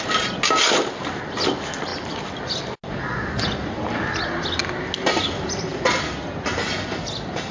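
Outdoor ambience on a camcorder microphone: an irregular background with faint distant voices and several sharp knocks, cut off for an instant about two and a half seconds in where the footage is spliced.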